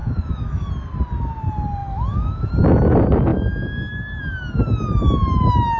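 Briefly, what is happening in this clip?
Police boat siren sounding as the boat speeds past.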